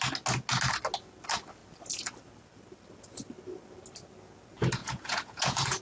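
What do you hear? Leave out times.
Typing on a computer keyboard.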